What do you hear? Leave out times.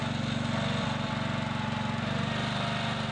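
Small engine of a homemade mini tractor running steadily as the tractor is driven off.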